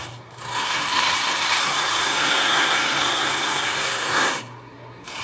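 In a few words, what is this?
wood lathe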